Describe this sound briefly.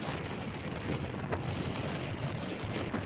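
Wind blasting over the microphone of a phone carried on a moving vehicle, with road and engine rumble underneath.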